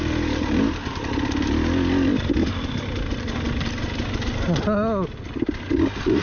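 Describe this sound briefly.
Dirt bike engine running and revving up and down as the rider works the throttle over rough, rocky trail, with frequent brief drops in revs.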